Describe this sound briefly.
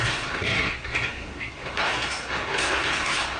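Dry cereal being poured and handled at a kitchen counter: cereal rattling into metal dog bowls, packaging rustling, and bowls clinking, in uneven bursts.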